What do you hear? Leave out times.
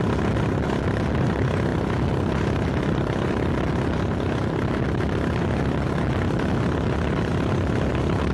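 Honda H'ness CB350's single-cylinder engine and exhaust running steadily at highway cruising speed, heard from the saddle of the moving bike.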